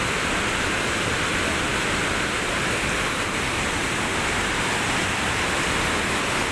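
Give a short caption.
The Swat River in heavy flood: fast, muddy floodwater rushing and churning with a steady, loud rush of turbulent white water.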